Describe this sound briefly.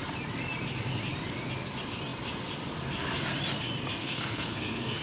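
Steady chorus of insects, a continuous high-pitched pulsing trill.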